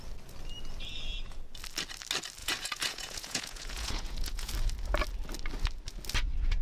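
Loose red soil and gravel crunching and scraping as a pit is dug by hand, in irregular strokes. A low rumble comes in about three and a half seconds in.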